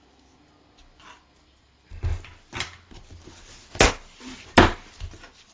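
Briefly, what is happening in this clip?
A cardboard shipping box handled and opened by hand: a few sharp knocks.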